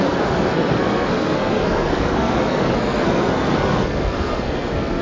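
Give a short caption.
Ocean surf breaking and washing in a steady, even rush, with some wind on the microphone.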